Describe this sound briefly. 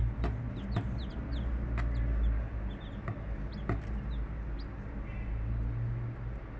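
Poultry flock: chickens clucking and many short high peeps throughout over a steady low hum.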